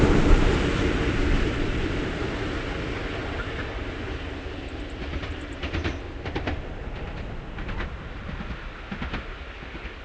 Train Passing By Medium Fast Speed L to R Night Amb
Multiple takes of a train passing by.
Locomotive, Railway, Field-Recording